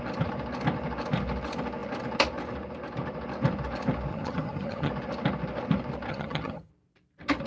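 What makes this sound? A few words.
sewing machine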